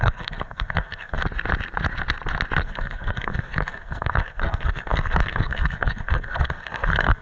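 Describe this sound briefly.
A trail runner's fast footfalls on a rocky dirt path covered in dry leaves, running downhill, a quick irregular patter of sharp foot strikes over a steady rustle from the chest-harness camera rubbing and shaking.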